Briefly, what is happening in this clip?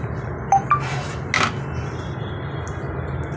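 A few light clicks and small metallic clinks from a desktop motherboard being handled on a tabletop, two of them with a brief ringing ping, over a steady low hum.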